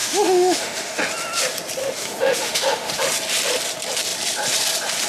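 A dog whining in short, high whimpers, with footsteps rustling through dry leaf litter.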